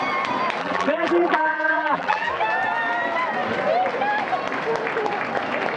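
Boxing crowd shouting and cheering, many voices calling out at once, with a long drawn-out shout lasting about a second starting about half a second in.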